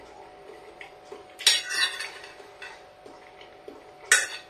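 Metal fork scraping and clinking against a plate while scooping up rice: a few short, quiet scrapes, the loudest about two seconds in and another a little after four seconds.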